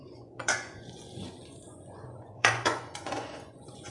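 Steel spoon scraping and clinking against stainless-steel bowls while scooping dry gram flour: one short scrape about half a second in and a few more clinks and scrapes around three seconds in, otherwise quiet.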